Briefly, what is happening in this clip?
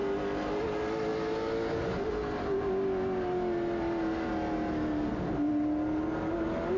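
Late model stock car's V8 engine heard from inside the cockpit under race load.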